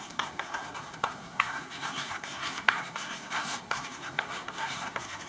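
Chalk writing on a chalkboard: a quick, irregular run of taps and short scratching strokes as words are written out.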